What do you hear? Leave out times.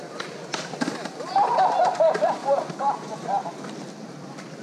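Skateboard wheels rolling on concrete, with sharp clacks of the board.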